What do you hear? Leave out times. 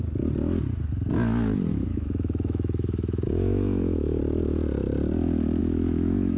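Motorcycle engine running under load, its pitch rising and falling with the throttle, with a few short knocks or clatters along the way.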